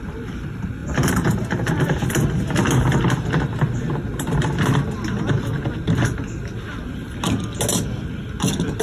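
A plastic rolling toolbox being handled, with four sharp plastic clicks and knocks close together near the end, over faint background voices.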